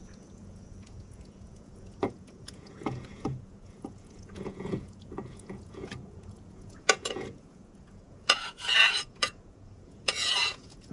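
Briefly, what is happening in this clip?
Cookware and utensils being handled: scattered clinks and knocks, with a few short scraping sounds.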